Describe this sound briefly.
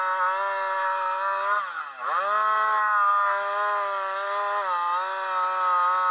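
Chainsaw running at high revs, cutting through layered roof shingles and sheathing.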